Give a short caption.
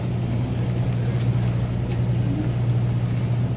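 A boat's engine running steadily with a constant low hum, under a haze of wind and water noise.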